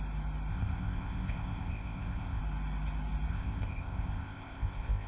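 Low steady hum and rumble with no speech, carrying a steady low tone that cuts off about four seconds in, leaving only the rumble.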